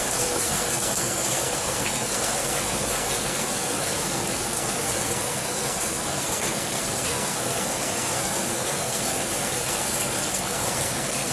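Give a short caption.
Heavy rain falling on the leaves of garden trees: a steady hiss with faint scattered drop taps.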